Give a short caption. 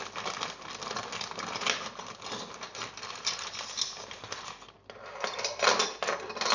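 Plastic zip-lock bag crinkling as metal shavette razors are worked out of it, the razors clinking against each other and onto a table.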